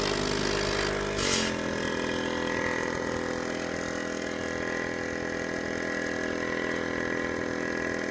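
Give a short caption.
Small electric tyre-inflator air compressor running steadily.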